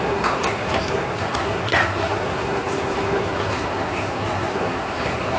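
Husky eating with its muzzle in a stainless steel bowl: irregular wet mouth sounds and light clicks against the metal, with one sharper click about one and a half seconds in.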